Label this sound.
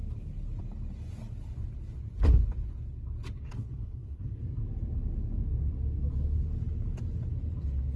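pickup truck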